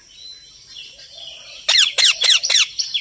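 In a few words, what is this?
parakeet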